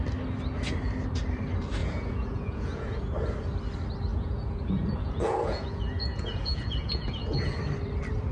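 Birds chirping and singing over a steady low outdoor rumble, with a run of quick repeated high notes in the second half. One short, louder sound comes a little past halfway.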